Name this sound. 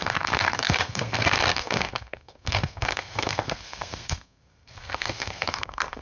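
plastic bag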